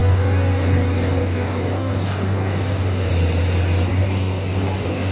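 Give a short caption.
Heavy diesel machinery running steadily, an excavator working beside a dump truck.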